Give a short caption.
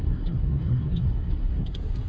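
Steady low rumble of road and engine noise heard from inside a moving car's cabin.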